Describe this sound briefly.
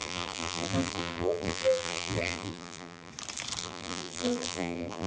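Thin clear plastic packaging crinkling and rustling in irregular bursts as it is handled and torn open. There are a few sharp crackles.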